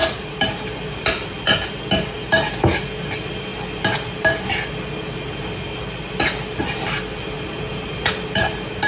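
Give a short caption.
Metal spoon stirring a thick ricotta and mozzarella mixture in a ceramic bowl.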